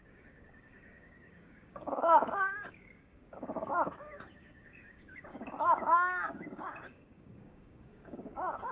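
Fishing cat calling four times, a few seconds apart, each call wavering in pitch, the third the longest at about a second and a half.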